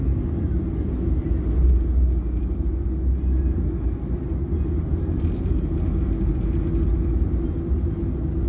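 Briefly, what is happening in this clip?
Steady low rumble of a car's engine and road noise, heard from inside the cabin while it moves slowly in heavy highway traffic.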